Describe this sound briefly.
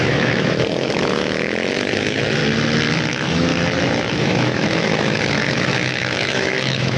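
A pack of supermoto racing motorcycles at full race pace, several engines revving up and falling away through gear changes and overlapping as they chase each other around the circuit.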